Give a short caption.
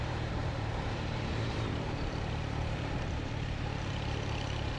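Motorbike engine running steadily on the move, with wind noise on the microphone.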